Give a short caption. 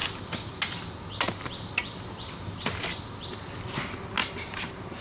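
Steady high-pitched insect drone.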